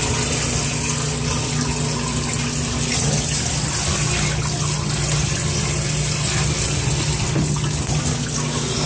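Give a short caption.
Water running steadily from a tap.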